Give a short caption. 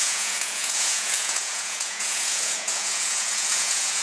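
Electric arc welder fusing a steel T-post frame.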